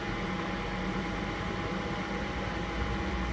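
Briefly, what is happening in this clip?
Spindle of a TRAK DPMSX3 CNC bed mill running steadily at the low end of its high gear range: an even machine hum with a thin steady whine.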